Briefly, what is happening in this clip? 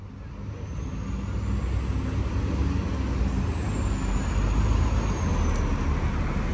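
Alexander Dennis Enviro400 double-decker bus pulling in to a stop, its diesel engine running with a low rumble that grows louder as it approaches. A thin whine rises in pitch.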